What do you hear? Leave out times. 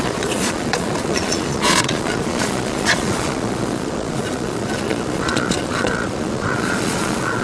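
Scattered sharp clicks and knocks, a dozen or so at uneven gaps, as a Velbon El Carmagne carbon-fibre tripod's legs are pulled out, locked and set down on rock, over a steady low background hiss.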